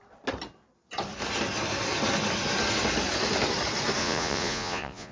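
An old-style ice shaving machine shaving a block of ice into a bowl: a steady scraping noise that starts suddenly about half a second in and stops shortly before the end. A couple of light knocks come just before it.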